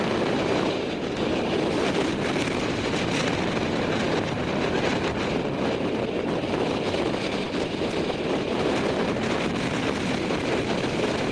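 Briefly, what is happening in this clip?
Wind rushing over the microphone of a bicycle-mounted camera at descending speed, mixed with tyre noise on rough asphalt: a loud, steady rushing noise.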